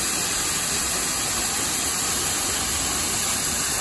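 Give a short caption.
Steady, even rush of falling water, hissing and unbroken.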